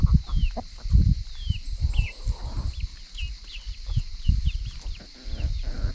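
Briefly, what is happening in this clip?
A flock of free-range chickens clucking, with many short, high, falling chirps over an uneven low rumble.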